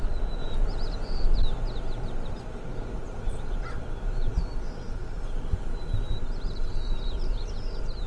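Outdoor ambience: small birds chirping in two short runs of quick, high calls over a steady low rumble, which is the loudest part of the sound.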